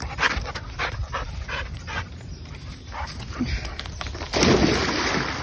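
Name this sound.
dog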